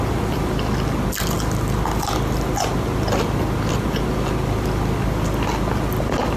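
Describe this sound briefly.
A person eating fried food close to the microphone: biting and chewing, with a few sharp crunches scattered through, over a low steady hum.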